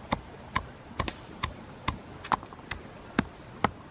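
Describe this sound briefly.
Stone pestle pounding garlic and chilies in a stone mortar.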